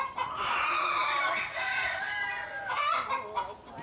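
Chickens clucking and calling, with a rooster crowing in a long drawn-out call.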